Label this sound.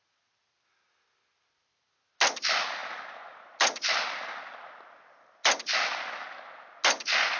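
rifle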